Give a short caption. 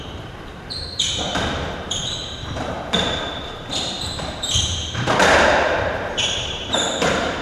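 A racketball rally in an echoing squash court.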